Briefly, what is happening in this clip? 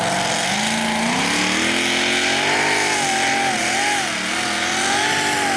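Supercharged engine of a hot-rod pulling tractor at full throttle, hauling a weight-transfer sled.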